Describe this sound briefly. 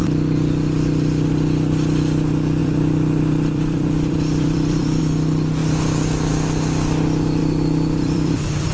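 Harley-Davidson V-twin motorcycle engine pulling away and accelerating.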